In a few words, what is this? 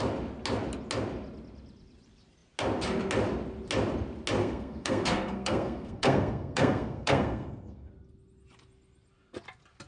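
wood striking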